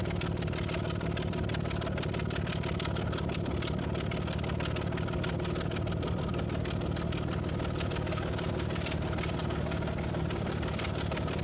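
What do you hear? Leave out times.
Class 25 diesel locomotive's Sulzer six-cylinder engine working under load as it hauls the train away, a loud steady engine note with the wheel and rail noise growing.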